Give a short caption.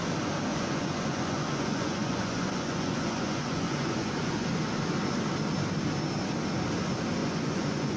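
Potato chips processing line machinery running.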